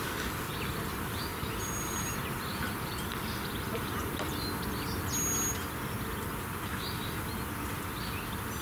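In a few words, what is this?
crow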